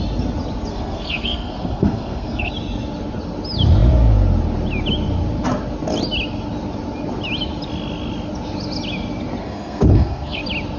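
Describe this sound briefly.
Small birds chirping over and over.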